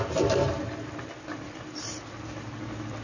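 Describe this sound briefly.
A stainless steel pot of noodle soup boiling.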